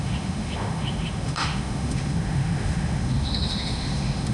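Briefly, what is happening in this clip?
Footsteps and a wooden walking stick clicking on a stony path as a hiker passes close by.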